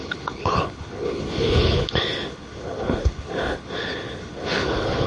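A person breathing softly close to the microphone, several slow breaths in and out, with a few faint sharp taps in between.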